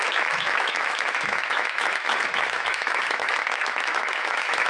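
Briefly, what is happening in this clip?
Audience applauding.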